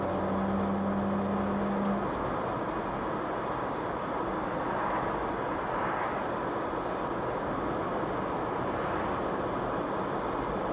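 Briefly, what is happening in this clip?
Interior noise of a 1989 Mercedes-Benz 300 TE 4MATIC on the move: road and engine noise with a howl from the rear differential.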